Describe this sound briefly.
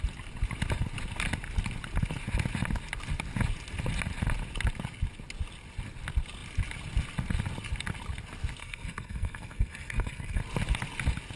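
Mountain bike rattling and knocking over a bumpy dirt trail.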